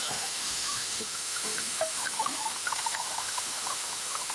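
Food sizzling in a hot pan: a steady hiss with scattered small pops and spits.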